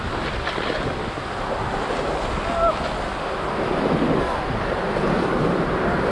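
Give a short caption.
Wind rushing over an action camera's microphone while sliding down a groomed snow slope, with the steady hiss and scrape of edges over packed snow.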